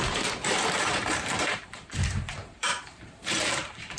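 Plastic packaging rustling and crinkling as small trolley parts are handled, with scattered clicks and one sharp click nearly three seconds in.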